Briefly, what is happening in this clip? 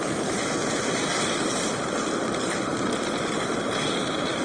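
Bacon sizzling in a frying pan on a camping stove: a steady crackling hiss.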